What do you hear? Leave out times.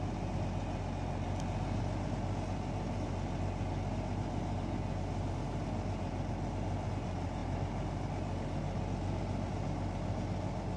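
Self-loading log truck's diesel engine idling steadily, a deep, even hum with no change in speed.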